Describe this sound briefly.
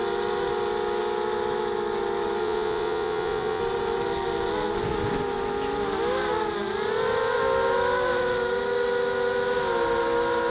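ZMR 250 mini quadcopter's electric motors and propellers whining in flight, several motors at slightly different pitches that rise and fall together with the throttle.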